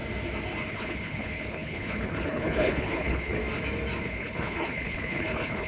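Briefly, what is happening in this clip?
Alstom Onix traction motors of a ScotRail Class 334 electric multiple unit whining with two steady tones over the rumble of the wheels, heard from inside the carriage.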